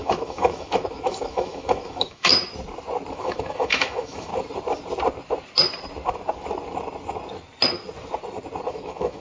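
Pestle grinding spices in a ceramic mortar: a steady gritty scraping, broken four times by a sharp clink of the pestle against the bowl that rings briefly.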